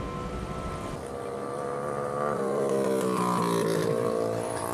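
A motor vehicle's engine passing close by, swelling to its loudest about three and a half seconds in and then fading.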